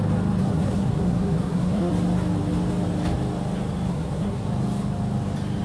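A petrol lawn mower engine running steadily: a constant low drone with no change in pitch.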